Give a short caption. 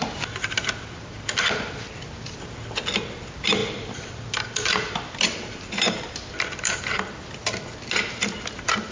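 Irregular clicks, knocks and clinks of metal hand tools and parts being handled.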